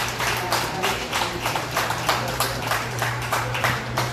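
Hands clapping in a steady rhythm, about three claps a second, over a low steady hum.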